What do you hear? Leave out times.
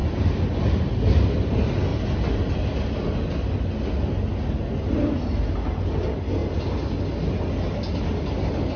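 Freight train of enclosed autorack cars rolling past close by: a steady rumble of steel wheels on the rails.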